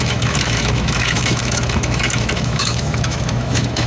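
Steady low hum of a car running, heard inside the cabin, under crackling rustles as a straw is unwrapped and handled over a foam cup's lid. A sharp click comes near the end.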